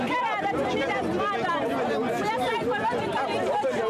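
A crowd of women's voices shouting and talking over one another at close range, loud and without a break.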